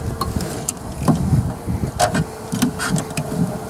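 Honeybees buzzing in an opened wooden hive, a steady hum, with scattered knocks and clicks as the hive boards are handled.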